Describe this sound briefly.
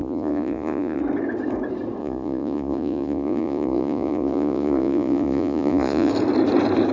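Car interior noise while driving: a steady rumble of the engine and tyres on the road, growing gradually louder as the car moves along.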